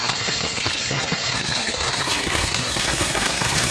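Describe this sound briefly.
String firecrackers going off in a dense, unbroken crackle of rapid small bangs.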